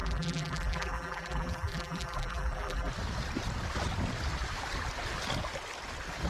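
Muddy pond water rushing steadily through a breach in a beaver dam as the dam drains.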